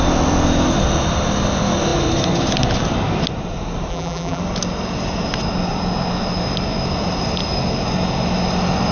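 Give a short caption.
A passenger train in motion, heard from inside the carriage: a steady rumble of wheels and running gear under a low engine drone.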